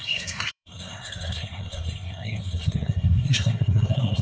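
Wind buffeting the microphone, a low gusty rumble that builds and is loudest near the end, with small birds chirping.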